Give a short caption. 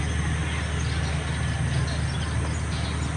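Outdoor ambience: birds chirping and a rapid, evenly pulsing high chirp over a steady low rumble.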